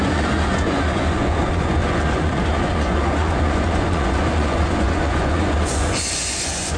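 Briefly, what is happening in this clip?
Heavy diesel engine running steadily at a low rumble during a crane lift of a derailed locomotive.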